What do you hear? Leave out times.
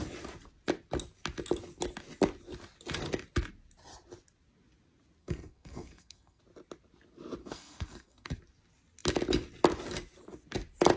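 Lace bobbins clicking and rattling against each other as pairs are crossed and twisted, in irregular clusters with a couple of brief pauses.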